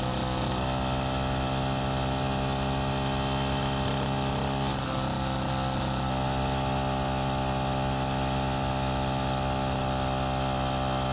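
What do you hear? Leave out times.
1969 Solex 3800 moped's 49.9 cc two-stroke engine running under way.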